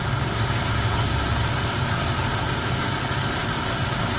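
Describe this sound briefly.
Steady low motor hum.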